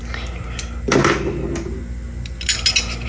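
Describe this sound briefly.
Clicks and clatter of a Springfield Echelon 9mm pistol being field-stripped by hand: the slide coming off the polymer frame and the recoil spring assembly coming out.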